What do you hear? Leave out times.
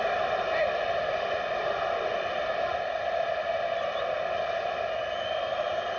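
Steady stadium crowd noise at a football match: the massed sound of thousands of fans, with no single voice or event standing out.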